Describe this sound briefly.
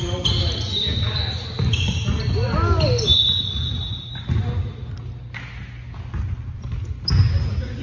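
A basketball bouncing on a hardwood gym floor, with sneakers squeaking in short high chirps as players move, all echoing in a large gym.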